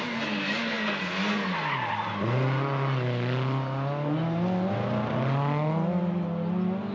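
Rally car engine slowing, then accelerating hard: the pitch falls about one and a half seconds in, climbs steadily, drops briefly at a gear change about four and a half seconds in, and climbs again before cutting off abruptly near the end.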